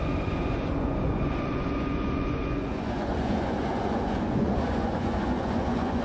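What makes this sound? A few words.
truck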